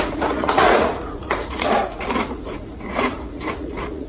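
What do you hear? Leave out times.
A person chewing crunchy Calbee Grill-A-Corn corn puff snacks, a run of irregular crunches.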